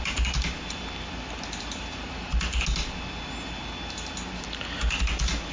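Computer keyboard typing in three short bursts of keystrokes: number values being entered into form fields.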